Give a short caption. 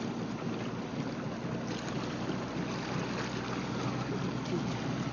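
Motorboat engine running steadily under way, towing a tube, a constant low hum under the rush of wake water and wind on the microphone.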